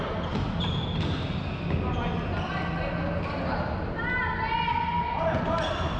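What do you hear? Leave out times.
Floorball play in a large sports hall: players' voices calling out across the court, mixed with sharp knocks of sticks and the plastic ball, all echoing in the hall.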